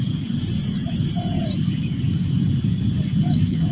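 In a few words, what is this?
dove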